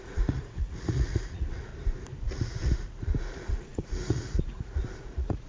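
Close breathing into the microphone, a soft hiss about every second and a half, over low thumps and rustle of handling and clothing against the mic.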